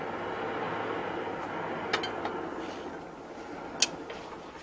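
Coal forge fire with air driven in by a hand-cranked blower: a steady rush of air and fire with a low hum, fading from about three seconds in. Two sharp metal clinks of tongs come about two and four seconds in.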